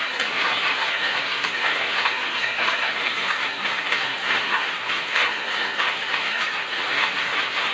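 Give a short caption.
Power looms, a shuttle loom converted to rapier weaving plain cloth among them, running together in a loud, continuous, rapid clatter.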